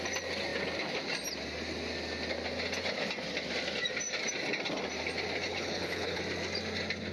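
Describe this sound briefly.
Crawler bulldozer's diesel engine running steadily under load, with steel tracks and metal parts clanking and rattling throughout.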